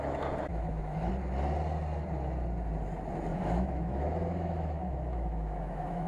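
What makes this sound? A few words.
car engine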